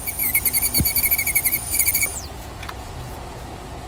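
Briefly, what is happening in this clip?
Dremel-style rotary tool running at high speed, a small burr grinding fine detail into dry maple. Its high whine wavers in pitch as the bit presses into the wood.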